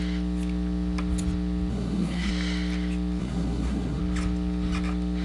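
Steady electrical mains hum, with a few faint soft clicks and brief rustles over it.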